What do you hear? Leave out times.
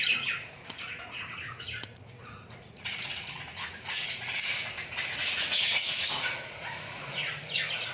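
Budgerigar chattering: a continuous warble of rapid chirps and squawks.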